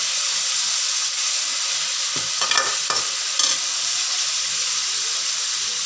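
Chicken pieces sizzling in hot oil in a metal karahi as they sear, the meat just starting to change colour. A few knocks and scrapes of a metal spoon stirring against the pan a little past the middle.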